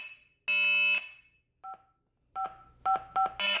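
A 2GIG alarm panel's built-in siren sounding its fire alarm in loud, long beeps about half a second each. It stops about a second in, and a few short key tones follow as the disarm code is tapped in on the touch screen.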